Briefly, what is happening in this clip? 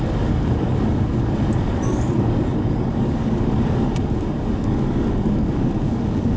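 Steady engine and tyre drone of a car driving on a paved road, heard from inside the cabin.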